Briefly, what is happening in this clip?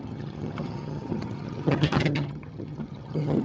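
Small waves lapping against a small boat's hull, with wind on the microphone and knocks from handling fishing tackle.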